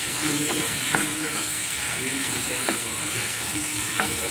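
A wooden spatula stirring penne pasta in a frying pan over the heat, with a steady sizzle and a few light taps and scrapes of the spatula against the pan.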